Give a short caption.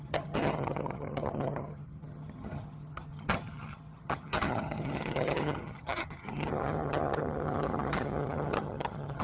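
Skateboard wheels rolling on concrete, with repeated sharp clacks of the board popping and landing.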